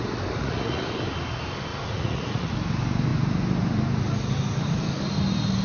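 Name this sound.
road traffic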